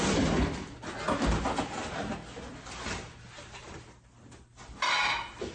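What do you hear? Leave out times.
Cardboard packaging of a cookware set being handled: box flaps opened and a cardboard insert pulled out, giving irregular rustling, knocks and scrapes.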